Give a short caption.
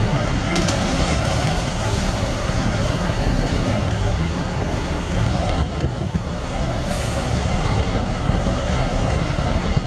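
Cummins LTA10 straight-six diesel of a 1990 Peterbilt 357 mixer truck running steadily.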